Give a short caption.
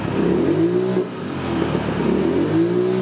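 Honda Forza MF08 scooter's 250 cc single-cylinder four-stroke engine running through an aftermarket stainless slip-on exhaust, idling steadily and revved up and back down several times.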